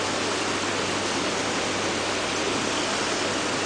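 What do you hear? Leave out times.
Steady rushing of water circulating through aquarium filtration, with a constant low hum underneath.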